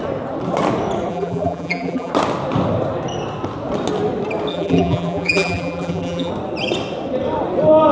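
Badminton rally: sharp racket strikes on the shuttlecock at irregular intervals, about every one to three seconds, among short high-pitched squeaks of shoes on the court floor.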